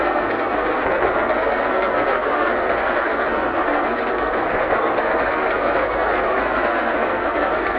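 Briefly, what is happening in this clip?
Steady running noise of a train heard inside a carriage, an even rush with no distinct beat of wheels over rail joints. It has the dull, narrow tone of an old film soundtrack.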